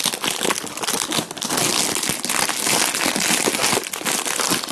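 Clear plastic shrink wrap being peeled and torn off a small cardboard box: dense, irregular crinkling and crackling throughout.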